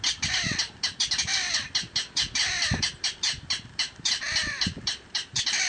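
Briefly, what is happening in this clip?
Mangrove rails (Rallus longirostris) giving their long clattering call.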